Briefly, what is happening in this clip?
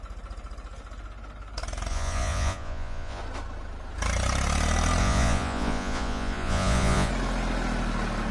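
Eicher 333 tractor's diesel engine running while it pulls a loaded trolley.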